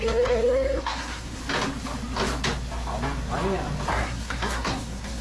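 Rice being stir-fried in a frying pan over a gas burner: a metal utensil scrapes and clacks against the pan in quick, uneven strokes over a sizzle. Near the start a single clear note rises and holds for about a second.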